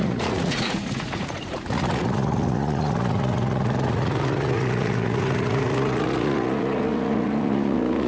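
Formula offroad buggy's engine at high revs on a steep gravel hillclimb. It revs up and down, drops briefly about one and a half seconds in, then holds a steady high note as the car claws up the slope.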